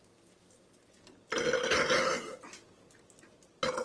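A man burping loudly for about a second, then a shorter second burp near the end.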